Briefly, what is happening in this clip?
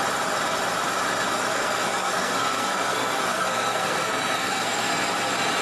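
Kearney & Trecker horizontal milling machine taking a finishing face cut with a 3.5-inch high-speed-steel shell mill on a cast surface: a steady, even whir of spindle and cutter chewing through the metal, with no pauses or changes.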